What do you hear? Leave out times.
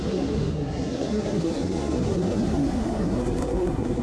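Fire organ (pyrophone) sounding several sustained organ-like tones over a low rumbling roar.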